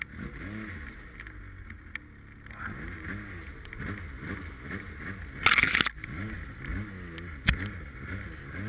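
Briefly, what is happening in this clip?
Snowmobile engine revving up and down as the sled ploughs through deep powder, easing off the throttle several times. A sharp loud knock late on.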